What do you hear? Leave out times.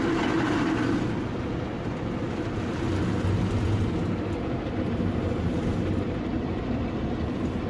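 Automatic car wash spraying water and running its machinery over the car, heard from inside the cabin.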